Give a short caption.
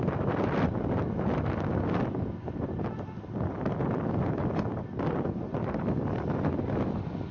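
Wind buffeting the microphone: a loud, rumbling noise that rises and falls in gusts.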